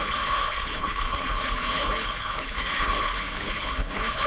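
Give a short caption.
Engine of a snow vehicle being ridden along a trail, its pitch rising and falling with the throttle over a steady high whine from the drive.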